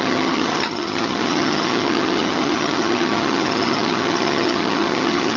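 Compressed air at about 13 bar hissing steadily from a small leak at the cable-blowing head and its air hose, over a steady low hum, with one short click about a second in.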